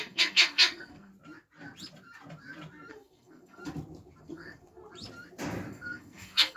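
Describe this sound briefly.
Birds calling.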